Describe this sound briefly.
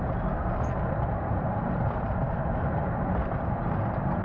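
Roller coaster train running along its track: a steady, loud noise of wheels on rail.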